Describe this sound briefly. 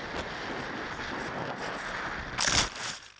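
Wind rush and motor and propeller noise on an FPV model aircraft's onboard camera during low flight.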